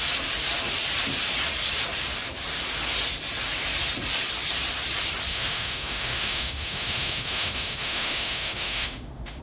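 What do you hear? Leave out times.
Sandpaper on a hand sanding block scrubbing back and forth over cured body filler (Bondo) on a car quarter panel, leveling the filler. Lighter, broken strokes come first.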